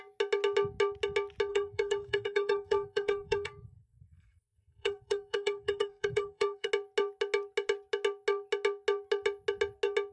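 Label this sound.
bell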